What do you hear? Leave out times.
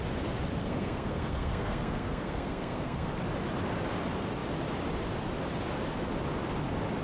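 Ocean surf breaking and washing on a rocky shore, with wind on the microphone.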